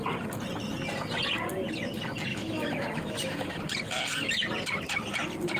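A flock of caged budgerigars chattering with rapid chirps and squawks, growing busier and louder about halfway through, with a few sharp clicks near the end.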